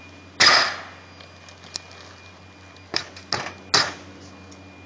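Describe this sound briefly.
Sharp metallic bangs and clatters from standing-seam metal roof panels being handled and worked with hand tools.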